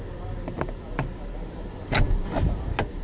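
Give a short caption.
Flat-head screwdriver tip clicking and scraping against the plastic steering-column trim and the airbag release catch, probing for the catch that frees the driver's airbag: a handful of short sharp clicks.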